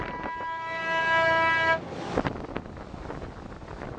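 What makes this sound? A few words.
horn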